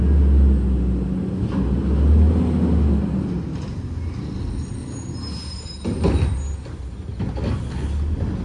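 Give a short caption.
Autocar ACX Heil front-loader garbage truck with a Curotto-Can arm working carts. The diesel engine revs up and falls back in several swells, the rise in engine speed that drives the hydraulics for the arm. A few short sharp hisses and knocks stand out.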